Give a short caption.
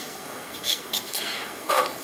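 Fingertip and a small blade lightly rubbing and scraping the surface of a raw-glazed stoneware mug: faint, irregular scratchy strokes.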